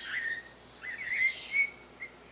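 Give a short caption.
Blue-bellied parrot (sabiá-cica) calling: a run of short warbling, whistled notes with sharper, higher notes between them.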